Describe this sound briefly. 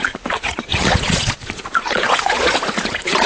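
Kayak paddle working the river water.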